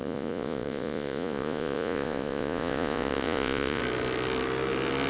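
Yamaha Byson single-cylinder motorcycle engine and exhaust running at nearly steady cruising revs under the rider, with a rushing noise of air over the microphone.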